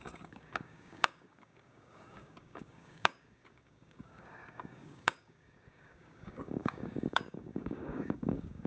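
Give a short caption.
Hill high-pressure hand pump being stroked while filling a PCP airgun near 3,000 psi.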